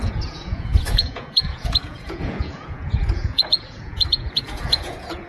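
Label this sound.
goldfinch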